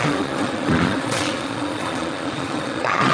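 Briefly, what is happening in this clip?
Bowling-centre background: a steady hum under several separate crashes and knocks from the lanes.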